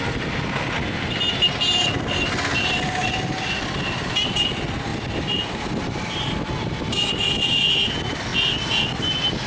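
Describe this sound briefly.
Steady rumble of road vehicles.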